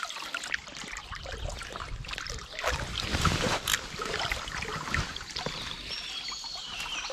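River water splashing and running around a large hooked trout being played on a fly line.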